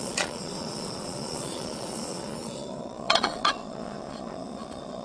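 Gas camp stove burner running with a steady rush, with a sharp click about half a second in and a few loud metal clanks around three and a half seconds in as a frying pan is set down on the stove's grate.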